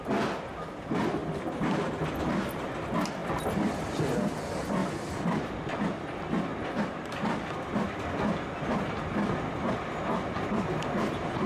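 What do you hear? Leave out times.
Steam locomotive's exhaust beats as the train pulls away.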